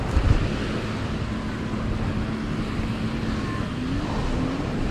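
Seaside ambience: wind rushing on the microphone over the wash of surf, with a gust buffeting the microphone about half a second in, and a faint steady drone through the middle.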